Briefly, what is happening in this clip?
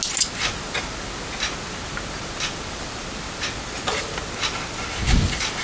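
Sparse small clicks and taps of metal tweezers against a thermal fuse's wire leads and the dehydrator's metal heater bracket as the fuse is positioned by hand.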